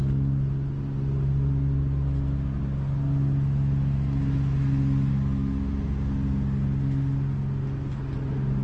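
An engine running steadily, a low, even drone.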